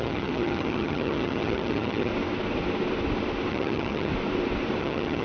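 Steady background noise: an even hiss with low rumble and a faint steady hum, no distinct events.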